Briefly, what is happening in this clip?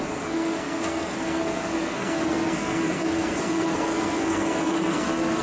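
Steady hum of an electric airport rail train standing at the platform, its equipment and ventilation sounding together with one constant low tone, gradually growing louder as its doors open for boarding.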